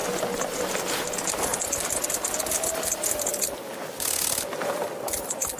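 Rapid, irregular mechanical clicking over a faint steady hum, with a short burst of hiss about four seconds in.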